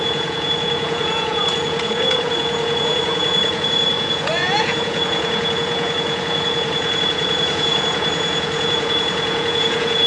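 A small boat's inboard engine running steadily at low speed, with a fast even pulse and a constant hum, and a thin steady whine above it.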